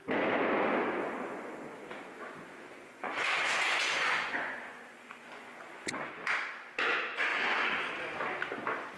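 Three sudden loud bangs, each trailing off in a hissing echo that fades over a couple of seconds in tiled hallways, with a few sharp cracks shortly before the third: airsoft sound grenades going off.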